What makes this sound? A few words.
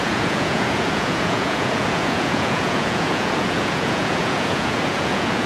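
noise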